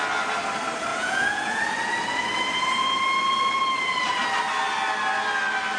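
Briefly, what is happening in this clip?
FDNY ladder truck's mechanical siren wailing.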